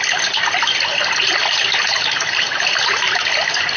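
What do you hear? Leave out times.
Water trickling and splashing steadily in a planted aquarium, a dense, even patter of small splashes.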